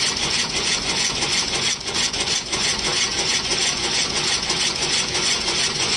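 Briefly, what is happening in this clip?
Radial-lead auto-insertion machine running steadily, with a dense, rapid mechanical clatter as its component chain feeds taped radial parts to the insertion head.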